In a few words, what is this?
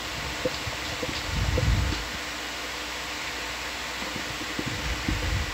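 fan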